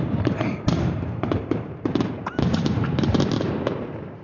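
Aerial fireworks bursting overhead in a dense run of sharp pops and crackles, dying down near the end.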